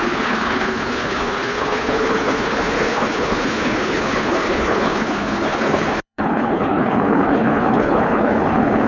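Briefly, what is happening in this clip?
Alsthom NS74 rubber-tyred metro train pulling out of the station, its running noise building with a motor whine that rises in pitch as it gathers speed.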